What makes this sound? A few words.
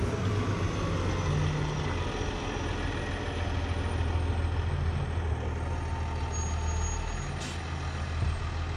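machinery engine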